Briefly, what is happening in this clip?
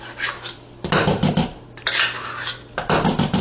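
A spoon scraping and clinking against a measuring cup and a mixing bowl while mayonnaise is scooped out and scraped off, in several bursts of scraping.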